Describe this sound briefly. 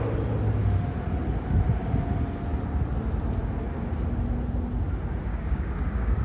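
Street traffic: cars driving past, with wind on the microphone.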